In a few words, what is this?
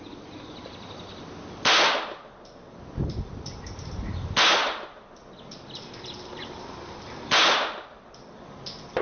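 pistol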